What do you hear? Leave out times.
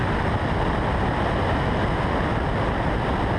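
Loud, steady rush of wind over the microphone of a camera mounted on the roof of a car lapping a race track at speed, with engine and tyre noise blended underneath.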